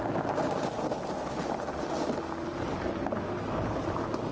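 Mazda MX-5 Miata's four-cylinder engine pulling away on a gravel road, with the tyres crunching over loose stones and scattered sharp ticks of gravel.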